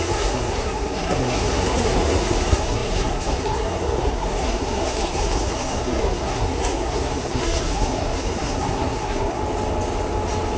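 Container freight train's wagons rolling past on the rails: a steady rumble with a faint hum.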